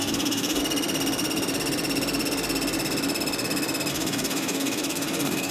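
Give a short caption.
Laser engraving machine running while it marks denim: a steady hum over an airy rushing noise.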